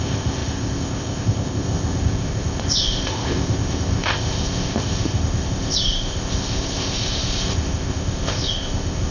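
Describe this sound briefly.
Steady high-pitched insect trill.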